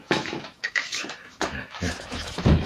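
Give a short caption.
Giant malamute snuffling and breathing in short irregular bursts close to the microphone.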